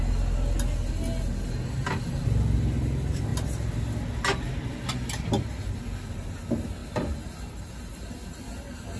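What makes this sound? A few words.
vehicle engine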